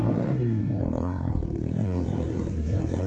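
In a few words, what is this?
motorcycle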